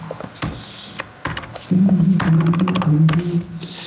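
Computer keyboard keys struck, a few separate keystrokes and then a quick run of them, as text is deleted in a terminal editor. A low hum runs beneath the second half.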